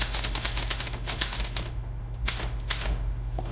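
Manual typewriter being typed on: a quick run of key strikes, then slowing to a few single strokes in the second half.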